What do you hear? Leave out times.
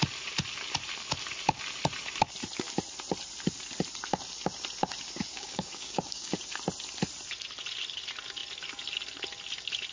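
Chicken frying in a steel wok over a wood fire.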